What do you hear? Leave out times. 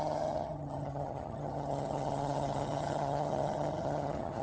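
2001 Corvette Z06's LS6 V8, with long-tube headers, test pipes in place of the catalytic converters, an X-pipe and the factory titanium axle-back exhaust, driven on light throttle.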